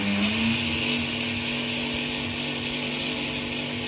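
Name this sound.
blender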